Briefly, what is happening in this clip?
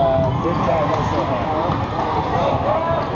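Basketball being dribbled and bouncing on a hardwood gym floor during a game, under a steady hubbub of overlapping voices from players and spectators.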